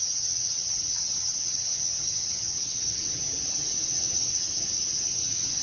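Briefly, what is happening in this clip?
A steady, high-pitched chorus of insects trilling without a break, over a faint low hum.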